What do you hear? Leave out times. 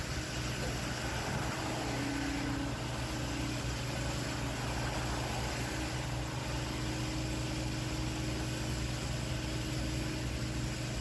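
Bobcat T66 compact track loader's diesel engine running steadily, its note changing a few times as the boom lifts a heavy strapped oak log.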